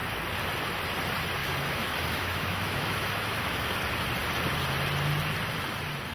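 Steady rush of river water flowing past the bank and rocks, mixed with wind on the microphone, under a faint low hum that grows a little about five seconds in. The sound drops out abruptly near the end.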